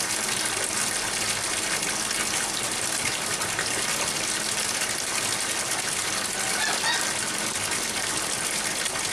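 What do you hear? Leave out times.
A thin stream of water pouring steadily into a pond, splashing on the surface with an even, unbroken gush.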